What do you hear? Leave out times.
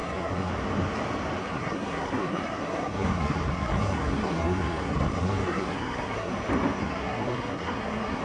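New York City subway train running along the track.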